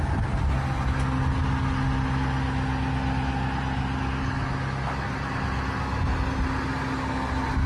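The truck's Duramax 6.6-litre V8 turbo-diesel runs steadily, heard from outside the truck, with a small knock near the end.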